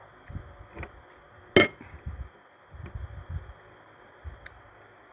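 Metal cutlery on a ceramic bowl while eating: one sharp, loud clink about one and a half seconds in, a few fainter clicks, and soft low knocks of handling in between.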